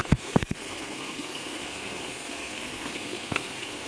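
Steady rush of a running creek, with several sharp clicks and knocks in the first second and two more near the end from the phone being handled.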